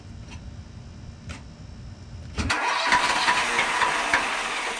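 Three-cylinder Yanmar marine diesel being started after a thermostat refit. A low rumble for the first two and a half seconds, then a sudden jump to the loud, close-up sound of the engine running in its open compartment.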